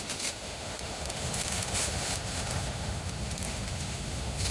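Dry grass stems rustling and crackling as a hand moves through them, in scattered light clicks that bunch up near the end, over a steady low wind rumble on the microphone.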